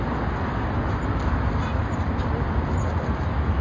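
Outdoor street noise: a steady low rumble of road traffic, with a car approaching.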